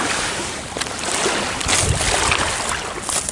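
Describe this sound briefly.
Small waves washing against a rocky, pebbly lakeshore, rising and falling in irregular surges, with some wind.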